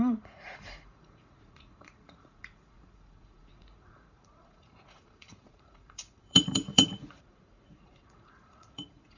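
A brief wavering hum from a girl tasting jam off a spoon, then a quick cluster of sharp clinks about six to seven seconds in, and one more near the end: metal spoons knocking against glass as yogurt and jam are spooned into the blender.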